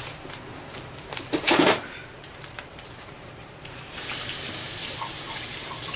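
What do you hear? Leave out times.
A mailing envelope being torn open by hand.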